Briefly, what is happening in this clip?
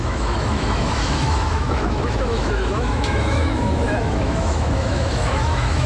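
Superbowl fairground ride in motion, heard from one of its cars: a loud, steady low rumble from the ride, with riders' voices shouting over it.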